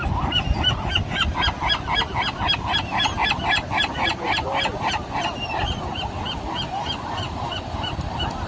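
Gulls calling: a fast run of short, repeated, high calls, about five a second, busiest in the first half and thinning out toward the end.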